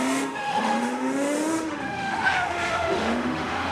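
Ford Mustang drifting: the engine revs in about three climbing pulls while the tyres skid across the asphalt.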